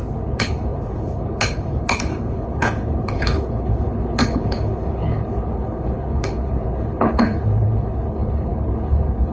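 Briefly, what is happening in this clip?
Utensil clinking against a mixing bowl while lumpia filling is stirred after seasoning.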